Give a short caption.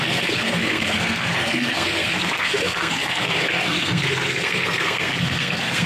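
Steady rush of water running and splashing into a fish pond.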